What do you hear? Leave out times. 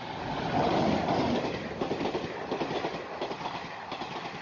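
Indian Railways train horn sounding two long blasts and a short one.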